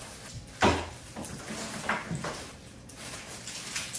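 Small handling noises at a craft table: a sharp tap about a second in and a softer one about two seconds in, with faint rustling of tissue paper and a chocolate being worked onto a wooden skewer.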